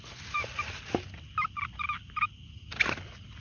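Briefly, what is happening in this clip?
A frog croaking in runs of short, quick notes, with a few sharp handling knocks from a plastic bottle and bucket.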